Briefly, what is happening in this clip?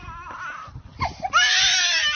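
A small child crying and screaming in fright while running.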